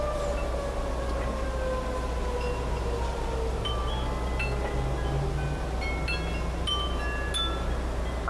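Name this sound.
chime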